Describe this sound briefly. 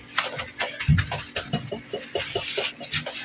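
Paper towel being dabbed and pressed onto largemouth bass fillets on a wooden cutting board: irregular soft taps and paper rustling.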